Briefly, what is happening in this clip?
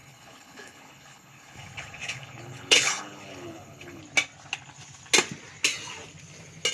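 Metal spatula stirring vegetable curry in a metal kadai, with several sharp clanks of metal against metal.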